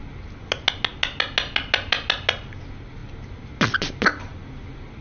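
Male eclectus parrot making a quick run of about a dozen sharp clicks, roughly six a second, into a close microphone. About three and a half seconds in it gives a few short squeaky chirps, and one more comes near the end.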